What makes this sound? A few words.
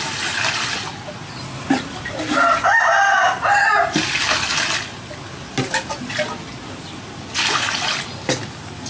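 rooster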